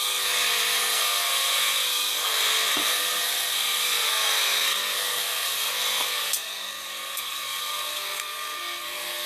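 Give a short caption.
Benchtop table saw running freely with a steady high whine.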